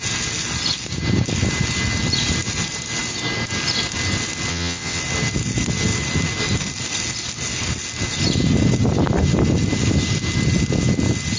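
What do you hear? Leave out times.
Stick (shielded metal arc) welding on steel: the electrode's arc burns steadily with a continuous crackling hiss.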